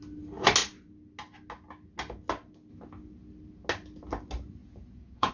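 Scattered clicks and light metallic taps from a hand screwdriver turning screws out of plastic mounts and from the perforated steel shield of a CRT monitor being handled, with one sharper click about half a second in.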